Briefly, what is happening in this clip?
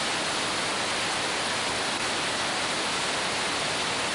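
Wind rushing over a camera mounted outside under the wing of a Cessna 205 in flight: an even, steady hiss of airflow noise with no distinct engine tone.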